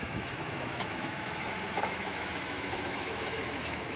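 Steady rushing background noise with a few faint clicks.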